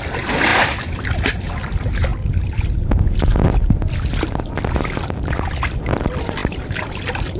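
Shallow muddy water splashing and sloshing as people wade and work a fine-mesh net by hand to gather trapped shrimp, with scattered small clicks and knocks and a louder stretch of sloshing a little past the middle.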